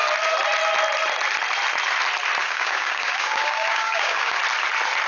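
Audience applauding, a dense steady clatter of many hands clapping, with a few voices calling out over it.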